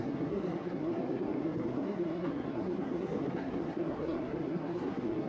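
Soft-serve ice cream machine running as it dispenses, a steady hum over a constant hiss.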